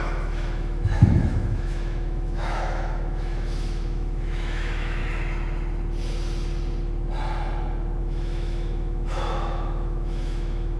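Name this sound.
breathing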